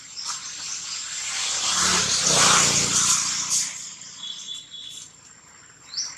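Forest ambience: birds chirping, with a quick rising chirp near the end, over a steady high insect drone. A broad rushing swell of noise builds and fades around the middle, like a passing vehicle or gust.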